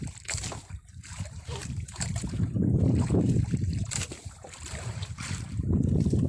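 Water splashing and sloshing against the side of a small fishing boat, with scattered knocks and clicks from handling at the gunwale.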